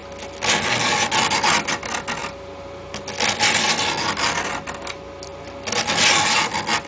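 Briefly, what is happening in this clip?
Folding knife blade being sharpened on the coarse 200-micron face of a diamond sharpening stone.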